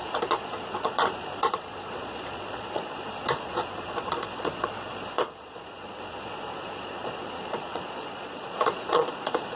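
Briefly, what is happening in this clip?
Irregular clicks and knocks of a metal pry tool working plastic ball-and-socket mounts off a fog light housing.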